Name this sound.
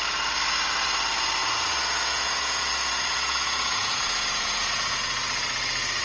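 drill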